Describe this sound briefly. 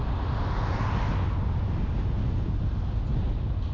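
Steady low rumble of a car being driven, tyre and engine noise.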